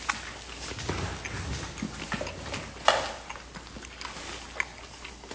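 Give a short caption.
Close-up chewing of dakgangjeong, crispy sweet fried chicken, with scattered crisp crunches.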